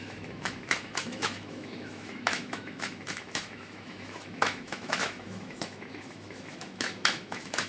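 Light, sharp clicks and taps at irregular intervals, often two or three close together, over a faint low hum.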